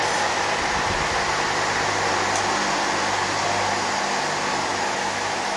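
Steady background hiss with a faint low hum: room tone with no distinct sound event.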